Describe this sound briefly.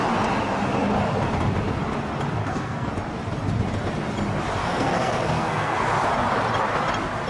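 Street traffic noise.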